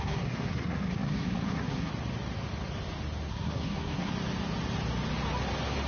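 Traffic on a flooded street: a low, steady engine drone from buses and trucks, with an even hiss over it.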